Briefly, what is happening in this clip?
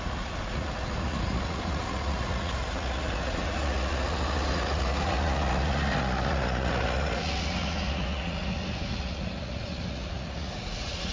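Toyota Land Cruiser Prado 150's engine running while the vehicle is driven off-road.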